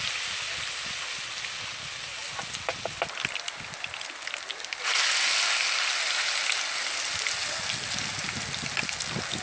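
Oil sizzling in a frying pan as herb-and-potato patties fry. The sizzle jumps suddenly louder about four and a half seconds in as another patty is laid into the hot oil, and there are a few sharp pops around two and a half seconds in.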